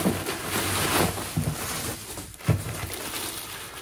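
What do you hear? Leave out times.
Bubble wrap and plastic packaging crinkling and rustling as a snare drum is worked up out of its cardboard box, with a few dull knocks along the way.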